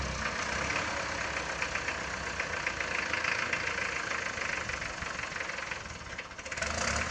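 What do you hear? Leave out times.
Turbocharged diesel engine of an old International tractor, the uploader thinks a B250, running as the tractor drives slowly about.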